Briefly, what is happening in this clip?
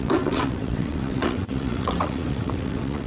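Sparse soft clicks and taps from wooden chopsticks and a foam takeout box as noodles are picked up and eaten.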